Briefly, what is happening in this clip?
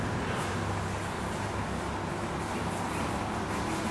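Steady background rumble and hiss with a low hum, even throughout, with no distinct events.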